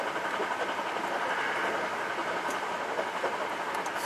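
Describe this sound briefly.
Hankyu 9300 series electric train running at speed on the Kyoto Line.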